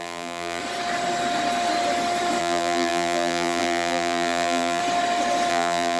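Craftsman 5.0 peak HP wet/dry shop vac running, a steady motor whine over air rushing through its hose. It builds a little over the first second, then holds steady.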